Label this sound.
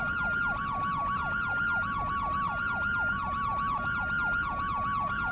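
ambulance siren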